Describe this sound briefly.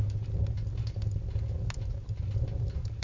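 Large fire burning: a steady low rumble of flames with irregular sharp crackles throughout.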